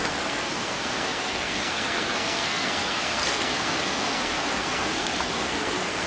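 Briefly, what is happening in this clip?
Steady outdoor background hiss.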